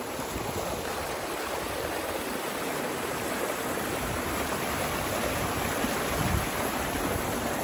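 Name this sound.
waterfall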